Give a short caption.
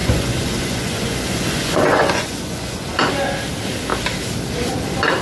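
Bitter gourd stir-fry sizzling in a pan over a gas burner while it is stirred and tossed, with a steel ladle and the pan clattering in about six sharp knocks.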